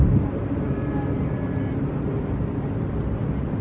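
Steady low outdoor rumble with no speech, a little stronger at the very start, with a faint thin whine about a second in lasting around a second.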